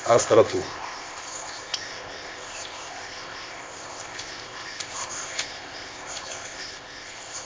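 Stainless-steel kitchen knife blade stroked back and forth across a fine sharpening stone with light pressure: a steady, hissy scrape of steel on stone, with a few sharp ticks. This is the sharpening stage on the finer stone, after the rough edge-forming.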